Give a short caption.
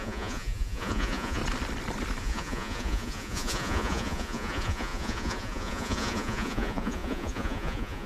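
Wind rushing over an action camera's microphone while a mountain bike rolls fast down a dirt trail, with frequent clattering knocks from the bike over rocks and bumps.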